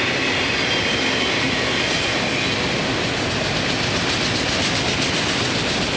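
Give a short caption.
Freight train of autorack cars rolling past close by at steady speed: a continuous loud rumble and rattle of steel wheels on rail, with clickety-clack over the rail joints.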